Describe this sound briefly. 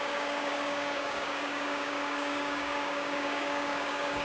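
Interior of a TVZ 71-931 "Vityaz'-M" tram: a steady electrical hum with a constant drone while it stands.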